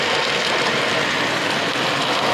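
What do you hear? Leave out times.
OO gauge model train, a steam-outline locomotive hauling coaches, running along the track.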